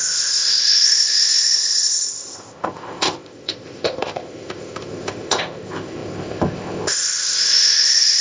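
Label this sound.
lathe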